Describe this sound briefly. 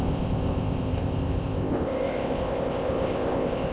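The Easystar plane's electric motor and propeller whine steadily under heavy wind rush.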